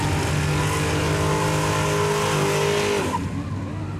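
Car engine revving hard as it launches with wheelspin, tyres screeching under the engine note. The revs climb, hold, then drop off sharply a little over three seconds in.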